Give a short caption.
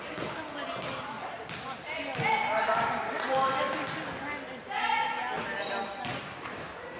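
A basketball being dribbled and bouncing on a hardwood gym court during a game.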